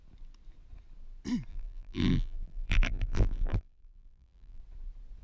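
A person clearing his throat with rough, throaty vocal noises about one and a half seconds in, followed by a quick cluster of four or five sharp knocks; then the sound cuts off abruptly to a low rumble.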